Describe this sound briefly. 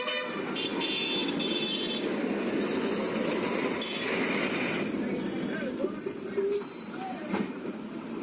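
Road traffic on a hairpin bend: a bus engine running as the bus rounds the curve.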